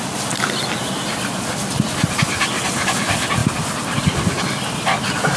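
Dog panting quietly, with a few faint soft thumps around the middle.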